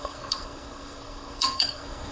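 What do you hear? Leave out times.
A metal spoon clinking and scraping against a small ceramic bowl while vegetable oil is spooned into a non-stick skillet: scattered light clinks.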